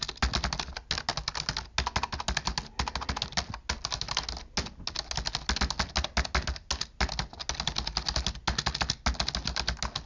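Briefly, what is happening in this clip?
Typing on a computer keyboard: a rapid, continuous stream of keystrokes with a few brief pauses.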